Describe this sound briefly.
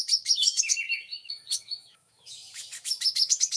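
Male brown-throated sunbird singing.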